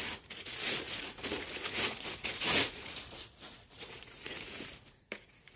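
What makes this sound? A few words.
plastic bag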